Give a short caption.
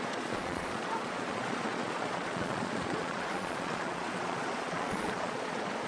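River water rushing steadily over rocks in a shallow rapid.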